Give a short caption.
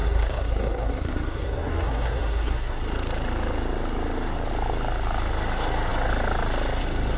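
Eurocopter EC135 twin-turbine helicopter hovering low, with the steady rumble of its main rotor and turbines and a high whine over it.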